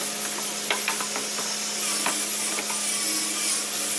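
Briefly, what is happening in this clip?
Bursts of quick, sharp knocks on wood as pieces of a glued pine frame are tapped into place.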